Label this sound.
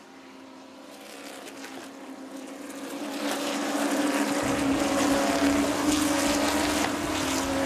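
race car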